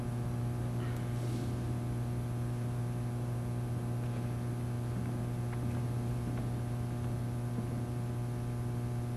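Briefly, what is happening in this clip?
Steady low electrical mains hum.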